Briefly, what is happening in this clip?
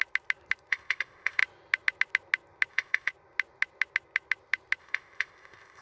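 A phone's on-screen keyboard clicking with each key press as a search is typed.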